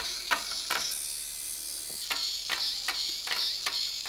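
Hexbug Spider robot walking on a wooden tabletop: its plastic legs tap out sharp ticks about two or three a second over a steady high whir from its small gear motor. The ticking stops for about a second, starting about a second in, then resumes.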